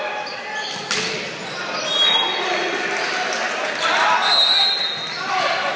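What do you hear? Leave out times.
Indoor volleyball play in a school gym: the ball being struck, short high squeaks, and players and spectators calling and shouting, all echoing in the hall.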